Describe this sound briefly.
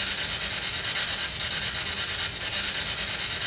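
Spirit box (SB7) sweeping through radio frequencies.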